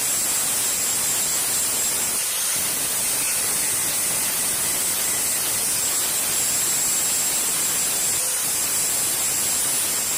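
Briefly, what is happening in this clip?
Angle grinder with an abrasive disc grinding weld beads flush on steel tubing.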